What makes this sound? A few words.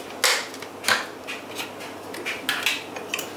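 spoon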